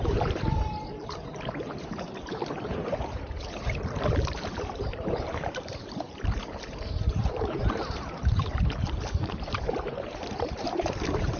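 Double-bladed paddle strokes in calm river water beside an inflatable drop-stitch kayak: uneven splashes and drips as the blades dip in and lift out, with dull low thumps now and then.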